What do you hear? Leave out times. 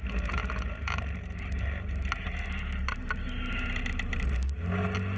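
GY6 150cc single-cylinder four-stroke engine of a TrailMaster 150 XRX go-kart running under throttle over rough dirt, heard from onboard, its pitch rising and falling with the throttle, with a few knocks from the ground.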